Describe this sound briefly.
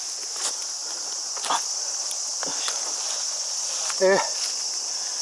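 Scrambling up a steep wooded slope: leaves and twigs rustle and crackle and branches scrape as the climber grips saplings and finds footholds. Under it runs a steady, high-pitched drone of insects.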